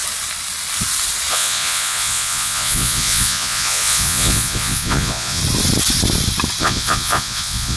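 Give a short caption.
Pieces of liver with chilli and tomato sizzling in an oiled pan over a wood fire as they are stirred with a wooden spoon.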